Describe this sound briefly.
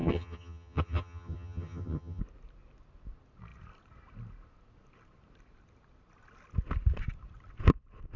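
Seawater gurgling and sloshing around a GoPro camera's waterproof housing during snorkeling.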